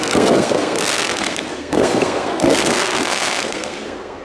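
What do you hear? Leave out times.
Consumer aerial fireworks going off in rapid succession: a dense run of bangs and crackling bursts.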